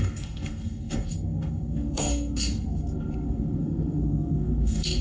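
A few light clicks and knocks from a plastic reel of Christmas string lights being handled and unwound, the sharpest a little past two seconds in, over a low steady hum.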